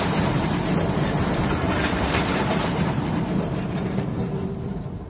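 Streetcar rolling past on its rails, with a steady rumble and clacking wheels, fading away over the last second or so.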